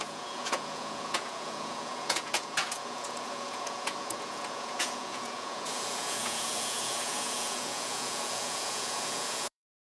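Small metal parts clicking and tapping as a steel shoulder bolt is handled and threaded into a billet aluminium rocker arm, over a steady background hiss. The sound cuts off suddenly to silence near the end.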